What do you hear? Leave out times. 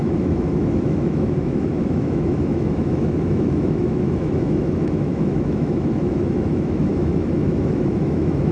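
Steady cabin noise of a jet airliner descending on approach with flaps extended, heard from a window seat over the wing: an even, low rumble of engines and airflow with no change.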